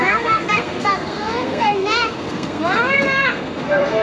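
High-pitched voices of small children talking and calling out close by, in several short rising and falling calls, over steady background noise.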